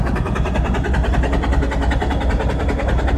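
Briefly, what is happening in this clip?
Steam-powered sawmill running: a steady mechanical drone from the steam plant.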